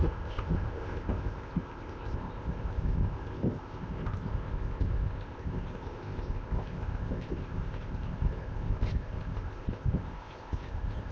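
Small fishing boat's engine idling, a steady hum over a low rumble.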